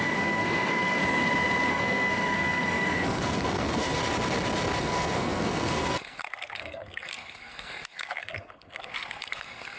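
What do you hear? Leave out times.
Helicopter running, heard from inside the cabin at the open door: loud, steady rotor and engine noise with a high whine.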